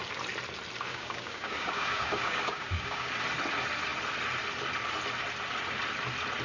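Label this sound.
frying food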